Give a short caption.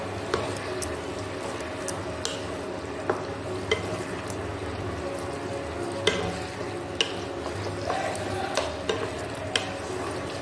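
Chilli chicken sauce sizzling and bubbling in a non-stick wok while a plastic spatula stirs it, with scattered clicks of the spatula against the pan.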